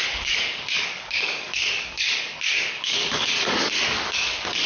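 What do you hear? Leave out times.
Boxing gloves and footwork during sparring.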